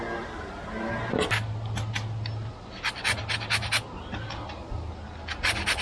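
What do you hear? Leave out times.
An orange being zested on a handheld grater.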